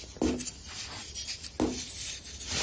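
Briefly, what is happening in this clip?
Hands crushing and crumbling dyed baking soda, giving soft, gritty crunches in uneven bursts as the packed powder breaks apart and falls through the fingers.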